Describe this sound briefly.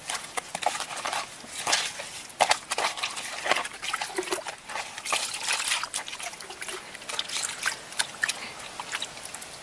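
Hands washing a gutted fish in a plastic basin of water: irregular splashing, sloshing and dripping as the pieces are rubbed and lifted.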